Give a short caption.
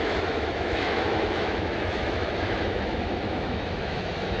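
Jet airliner engines.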